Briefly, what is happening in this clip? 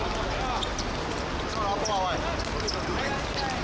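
A football being kicked and bouncing on artificial turf: several short, sharp knocks scattered through, with shouting voices in between.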